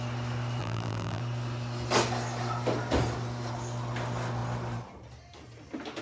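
MIG welder arc on a broken exhaust stud, a steady buzzing hum with crackle and a couple of sharp pops. It cuts off abruptly about four and a half seconds in, and a few light knocks follow.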